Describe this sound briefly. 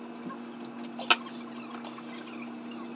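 Light clicks and taps of chopsticks against dishes and food.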